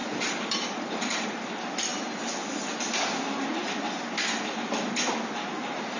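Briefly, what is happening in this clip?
Steel forceps and instruments clinking against stainless-steel bowls on an instrument tray: scattered light metallic clinks, about eight of them, over a steady room hum.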